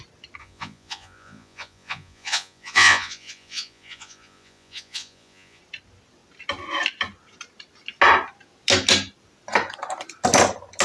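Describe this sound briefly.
Hard plastic parts of a battery-powered toy train engine clicking, tapping and rattling as it is handled and put back together with a screwdriver. The sound is a scatter of separate clicks and knocks.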